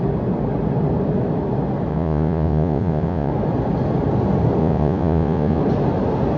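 Alstom Series 8 metro train approaching through the tunnel toward the platform, a steady low rumble that slowly grows louder.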